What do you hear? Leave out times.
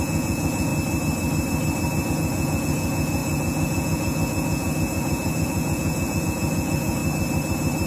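Candy front-loading washing machine tumbling its drum through water on a rinse.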